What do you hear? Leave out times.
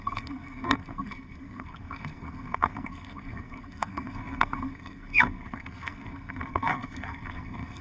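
Water rushing and splashing along the hull of a paddled race boat as it moves upstream at speed, with irregular sharp splashes and knocks from the paddle strokes.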